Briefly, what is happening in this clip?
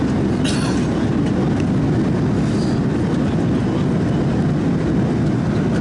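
Steady low roar inside the cabin of an Airbus A340-300 in flight: airflow and engine noise, unchanging.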